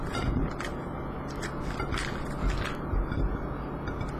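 Plastic sausage packaging crinkling and crackling under a hand, in a handful of short, separate crackles over a faint steady hum.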